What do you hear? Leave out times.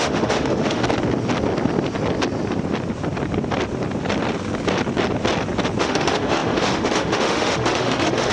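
Wind rushing over the microphone of a camera mounted on a moving motorcycle, a steady dense rush, with the motorcycle's engine running steadily underneath.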